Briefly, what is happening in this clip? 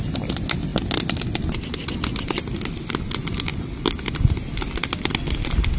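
Wood campfire crackling: irregular sharp snaps and pops, a few of them louder, over a low steady background.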